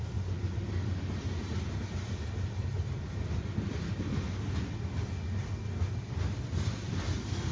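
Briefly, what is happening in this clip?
Freight train cars, mostly covered hoppers, rolling past close by: a steady rumble of steel wheels on rail, with a run of clicks from the wheels over rail joints.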